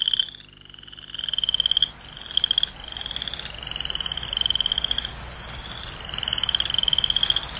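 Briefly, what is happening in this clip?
Frogs croaking in a steady run of short repeated calls.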